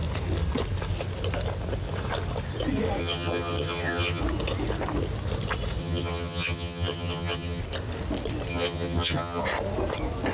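Close-miked chewing and wet mouth sounds of someone eating pork liver igado with rice, broken by many short sharp clicks and smacks, the sharpest about six seconds in, over a steady low hum.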